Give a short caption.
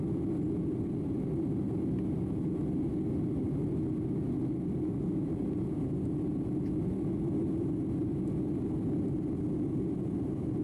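Steady cabin noise inside a Boeing 757-200 climbing after takeoff: engine and airflow noise, a constant low rumble that does not change.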